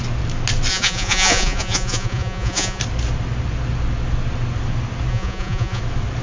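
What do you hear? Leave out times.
Foil wrapper of a trading card pack being torn open and crinkled.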